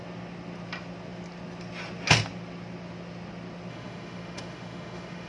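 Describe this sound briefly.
Handling of a DVR circuit board in its sheet-metal case: a faint tick.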